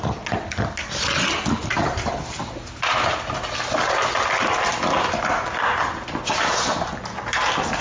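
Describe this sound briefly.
Pug dogs digging and pawing at a quilt and a wooden floor, with dog noises, scratching and scuffing in irregular bursts.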